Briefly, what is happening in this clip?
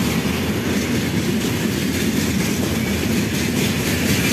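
Freight train of open-top steel gondola wagons rolling past close by: a loud, steady rumble of steel wheels running on the rails.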